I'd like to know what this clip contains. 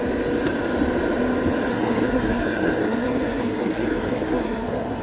Soundscapes > Urban
Passing Tram 15
city, field-recording, outside, street, traffic, tram, trolley, urban